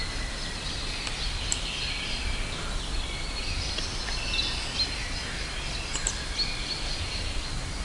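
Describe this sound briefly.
Low steady background hum and hiss with faint high chirps scattered through it, and a few faint clicks.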